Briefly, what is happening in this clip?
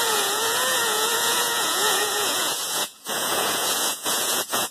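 Handheld cutoff-wheel tool cutting a tapered repair pin down close to the deck of a cast-iron 400 small-block Chevy cylinder head. A steady hiss with a whine that sags and wavers in pitch as the wheel bites.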